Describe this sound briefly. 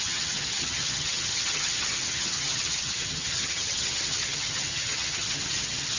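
Heavy thunderstorm rain pouring steadily onto grass and pavement, a dense hiss.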